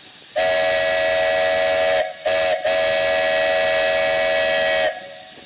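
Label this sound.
steam whistle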